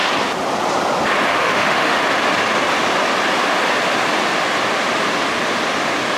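Ocean surf: waves breaking and washing in as a steady rushing noise.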